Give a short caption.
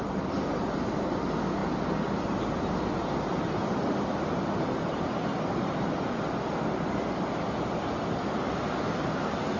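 Twin-engine jet airliner on final approach, its engine drone building over a steady roar of distant road traffic.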